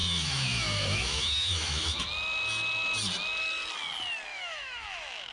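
Milwaukee cordless angle grinder grinding off steel cap screws on corrugated barn roofing. Its high whine sags in pitch each time the disc bites into the metal. About three and a half seconds in it is switched off and winds down.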